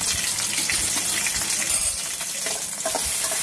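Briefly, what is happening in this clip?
Green chillies sizzling in hot oil in an aluminium kadai: a steady frying hiss.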